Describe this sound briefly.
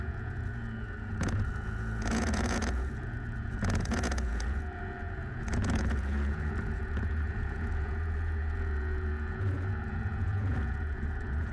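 Rotax Max 125cc two-stroke kart engine heard from onboard at racing speed, its note rising and falling through the corners.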